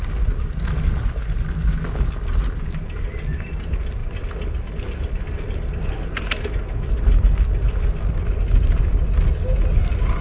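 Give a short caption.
Bicycle ride on an asphalt street: a steady low rumble of wind on the camera microphone and tyre noise on the road, with scattered light clicks and rattles from the bike.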